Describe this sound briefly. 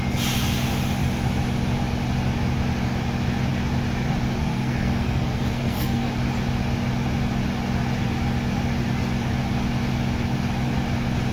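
Double-decker bus idling while stopped, heard from inside the upper deck: a steady low engine hum.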